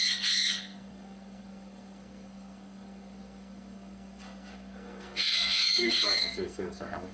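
Harsh bird squawks: a quick series of three at the start and another series about five and a half seconds in, over a steady low hum.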